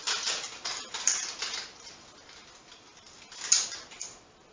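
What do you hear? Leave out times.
Sprigs of fresh ivy rustling and crackling as they are handled and tucked into a garland, in short bursts with pauses between.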